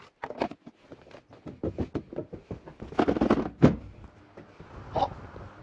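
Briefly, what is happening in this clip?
Scattered knocks, taps and clicks from handling a plastic dehumidifier water tank, with footsteps between them.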